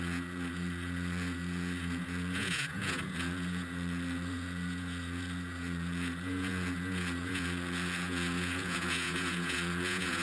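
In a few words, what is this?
tricopter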